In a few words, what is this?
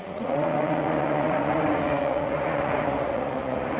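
airplane motor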